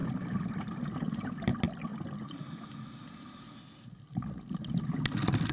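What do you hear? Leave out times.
Scuba diver breathing through a regulator underwater.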